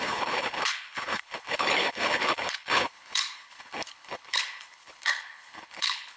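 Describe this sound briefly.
Dry dead branches being broken off a conifer trunk one after another.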